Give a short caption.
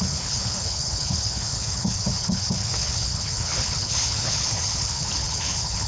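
Steady, high-pitched insect chorus.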